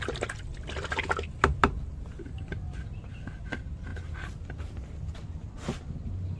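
Water in a plastic bucket being swirled and splashed by hand while a pesticide mix is made up. Two sharp clicks come a little under two seconds in, followed by scattered small ticks and drips.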